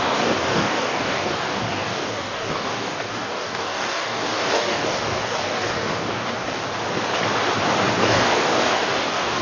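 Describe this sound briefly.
Ocean surf washing over shoreline rocks, swelling and easing, with wind buffeting the microphone.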